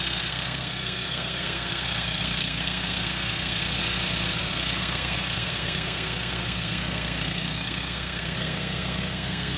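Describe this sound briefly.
MTD snowblower's small Tecumseh engine running steadily under load, its auger and chute throwing heavy wet snow.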